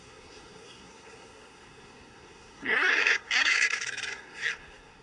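Common murre giving harsh, croaking calls over a faint background hiss: a call rising in pitch about two and a half seconds in, a longer rasping call right after it, and a short call near the end.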